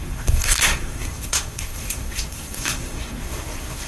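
Long strip of printed paper handled and stretched close to the microphone, giving a few sharp paper crackles: the strongest a little under a second in, others around the middle and near the end.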